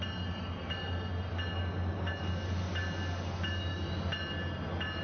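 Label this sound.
train bell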